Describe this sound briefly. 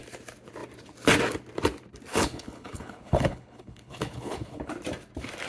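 A cardboard Priority Mail shipping box being torn open by hand: tape and cardboard ripping in several short tears with rustling between them.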